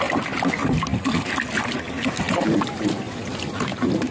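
Plastic parts inside an open evaporative air cooler being handled: irregular knocks, clicks and rattles.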